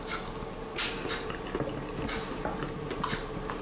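A person chewing a mouthful of kebab meat slices: faint, wet mouth clicks and squishes, a few sharper ones scattered through, over a faint steady hum.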